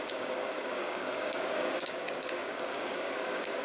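Light, irregular metallic clicks and ticks as a Torx driver turns the screws that fasten the spool valve body onto a 6.0 Powerstroke fuel injector, walking them down evenly by hand, with a small cluster of clicks near the end.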